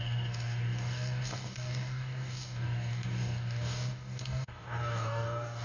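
Several sharp snaps of wild fern shoots being broken off by hand, over a steady low hum and wavering sustained tones.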